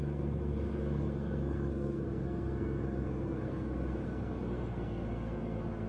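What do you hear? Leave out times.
Fast passenger ferry's engines running at speed.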